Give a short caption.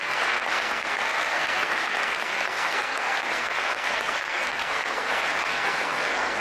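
Audience applauding.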